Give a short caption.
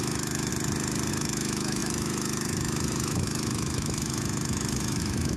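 Small engine of a portable water pump running steadily at constant speed under load, pumping water through hoses.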